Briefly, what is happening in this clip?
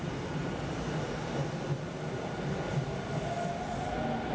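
Electric train pulling out of the station: its motors give several rising whines over the rumble and clatter of the wheels.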